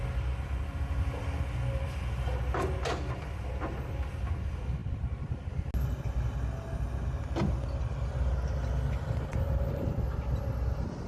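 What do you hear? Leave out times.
Kobelco SK200 hydraulic excavator's diesel engine running steadily under digging load, a deep constant drone. A handful of sharp knocks cut through it.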